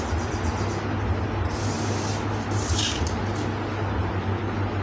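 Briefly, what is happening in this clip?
Marker pen drawn along a ruler on paper pattern pieces in a few short scratchy strokes.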